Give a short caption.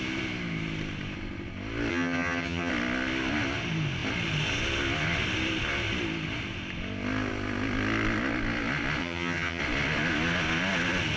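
Honda CRF250 motocross bike's single-cylinder four-stroke engine under way, heard from the rider's camera.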